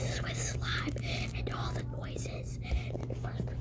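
A person whispering close to the microphone in short breathy phrases.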